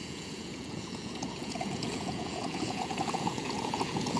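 Water pouring from a plastic bottle into a Jetboil Zip stove's cooking cup, a steady trickling stream that grows a little louder as it goes.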